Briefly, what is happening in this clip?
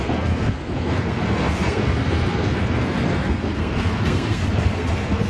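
Covered grain hopper cars of a long freight train rolling past at close range: steady wheel-on-rail noise.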